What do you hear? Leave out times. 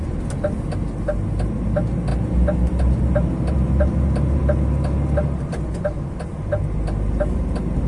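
DAF XF 480 truck's diesel engine heard from inside the cab, a steady low drone with the revs held up on the engine brake.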